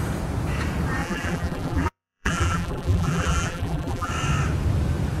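Crows cawing, a series of calls roughly a second apart, over a steady low rumble. The sound cuts out completely for a moment a little past one and a half seconds in.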